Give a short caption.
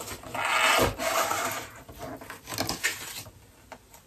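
A cardboard test-kit box being opened and handled on a desk while a paper instruction leaflet is pulled out and unfolded: scattered scrapes, paper rustling and light knocks.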